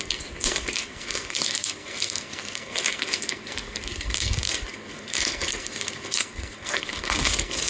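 Clear plastic wrapping being peeled and picked off a small cardboard box by hand: irregular crinkling and crackling with several sharp snaps of plastic.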